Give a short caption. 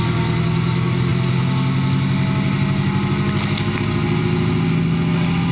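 A fire engine's diesel engine running steadily.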